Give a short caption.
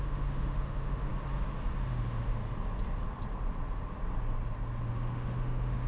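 Car engine and road rumble while driving. The engine note drops and climbs back up a few times over a steady deep rumble.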